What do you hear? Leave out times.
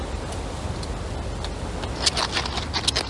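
Low, steady rumble of wind on the microphone.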